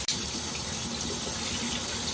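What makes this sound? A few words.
water tap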